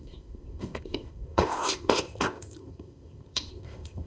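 Close-up mouth sounds of a person chewing a soft banana-and-whipped-cream dessert off a spoon: scattered wet clicks and smacks. A louder noisy burst comes from about a second and a half to two and a half seconds in.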